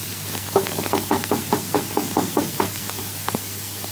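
A utensil beating eggs in a metal pan, knocking against the pan in a quick, even run of about a dozen strokes, roughly six a second, with one last knock near the end.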